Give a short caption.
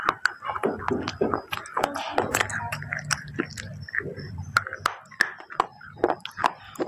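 Close-up crunching of dry baked clay pieces being bitten and chewed.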